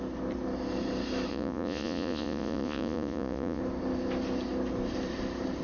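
Hamilton Beach microwave oven running with a steady electrical hum, with a few faint clicks.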